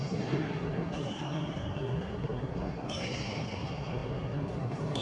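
Badminton doubles rally: sharp racket strikes on the shuttlecock and footwork on the court mat, with high squeaks from court shoes coming in and out every second or two over a steady hum.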